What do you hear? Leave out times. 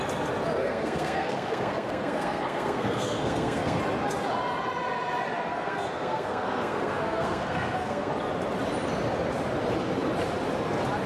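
Fencing hall sound: a steady hubbub of many voices echoing in a large hall, with scattered thuds and sharp knocks from the fencers' footwork on the piste.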